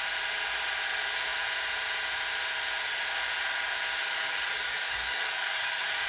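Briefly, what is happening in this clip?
Small electric water pump running steadily, an even hum with a high whine, as it draws water through a freshly primed supply line.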